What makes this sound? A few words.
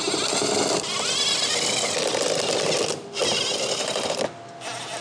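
cordless ratchet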